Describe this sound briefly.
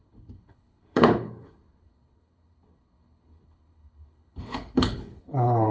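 Handling noises from working on an LED light fixture.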